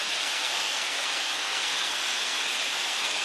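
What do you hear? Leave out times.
Waterfall: a steady, even rush of falling water, with no change in strength.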